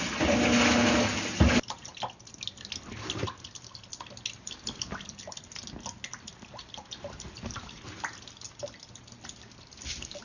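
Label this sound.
washing machine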